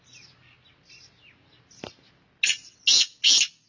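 Male black francolin calling: a quick run of about five loud, harsh, grating notes in the last second and a half, after faint chirping of small birds.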